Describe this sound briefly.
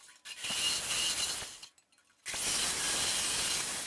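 Handheld corded power tool cutting into aluminium sheet with a rasping, grinding noise.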